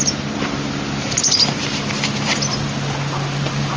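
Short, high-pitched squeaky chirps from a small animal, a few times, over a steady low hum.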